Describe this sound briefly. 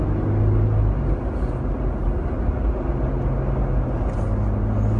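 Car driving: a steady low rumble of engine and tyre road noise.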